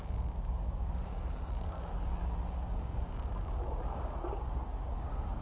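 Steady wash of river current with a low rumble of wind on the microphone. About a second in, a thin high-pitched hiss lasts about a second.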